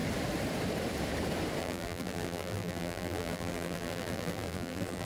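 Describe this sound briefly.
Rocky forest stream flowing steadily over stones.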